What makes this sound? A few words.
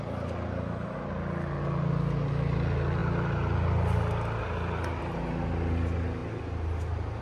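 engine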